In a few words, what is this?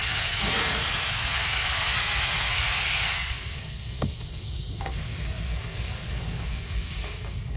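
hiss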